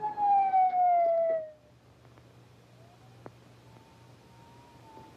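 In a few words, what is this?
gunshots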